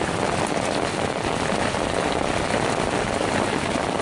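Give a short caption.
Heavy rain falling steadily, a dense, even hiss.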